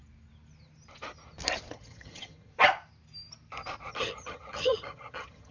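A dog panting and snuffling in irregular short bursts, with the loudest one about halfway through.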